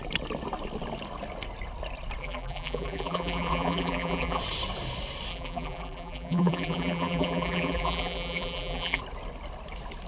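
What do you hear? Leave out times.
Scuba regulator breathing underwater.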